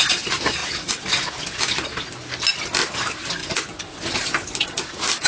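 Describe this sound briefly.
Eating utensils clinking and scraping against a dish during a meal, in irregular sharp clicks.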